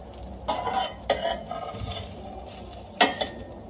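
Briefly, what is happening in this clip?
Chicken shami kababs shallow-frying in oil in a stainless steel pan, sizzling steadily, with scattered sharp clinks and scrapes of a metal spoon against the pan as the kababs are turned and lifted out.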